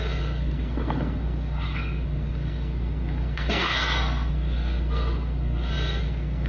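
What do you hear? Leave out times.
A man's sharp, loud breaths and exhales during a set of heavy barbell squats, coming several times.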